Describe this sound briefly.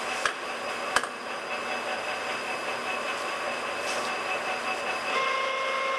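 Summit 36DC heavy-duty engine lathe running with its carriage on power rapid traverse: a steady geared whine with several held tones.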